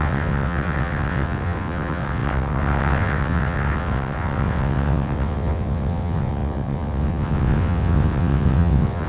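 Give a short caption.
Wind rushing through an open car window and buffeting the microphone, over the low rumble of the car driving along.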